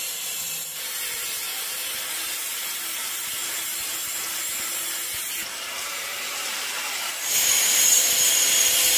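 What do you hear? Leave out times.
A few scattered knocks.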